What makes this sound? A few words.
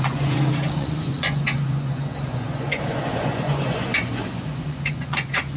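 hand tools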